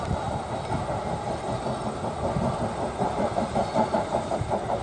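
Steam locomotive approaching at a distance, its exhaust chuffing in a quick, even rhythm that comes through more clearly about three seconds in.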